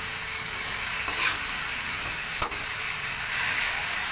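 Beef slices sizzling in a hot wok while a metal spatula stirs them, with a scrape about one and a half seconds in and a sharp knock of the spatula on the pan shortly after.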